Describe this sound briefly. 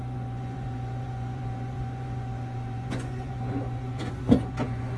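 Hyundai Hit-160M CNC lathe cycling a program.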